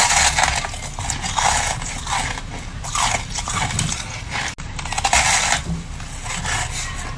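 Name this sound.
ice chewing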